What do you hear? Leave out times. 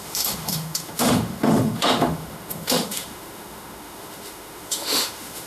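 Sheet-metal wheel-arch patch panel being handled and pressed against a pickup's body: irregular thumps, rubs and rattles of metal on metal.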